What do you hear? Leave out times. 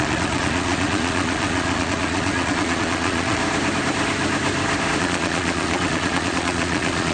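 Mechanical P-pump 7.3L Powerstroke V8 turbo-diesel running on an engine run stand, loud and steady.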